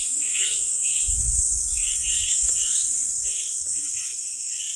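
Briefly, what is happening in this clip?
Steady high-pitched drone of insects.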